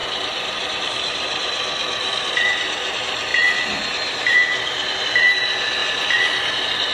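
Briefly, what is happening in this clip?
Model diesel locomotive running steadily on a layout as it approaches.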